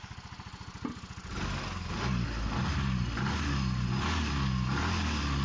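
Yamaha Mio M3 scooter's single-cylinder engine idling with an even pulse, a short click about a second in, then revved up from about one and a half seconds in, the revs rising and falling with the throttle. It is running just after a top-end rebuild for a ticking noise (new block, camshaft and valve adjustment), and the result is judged good.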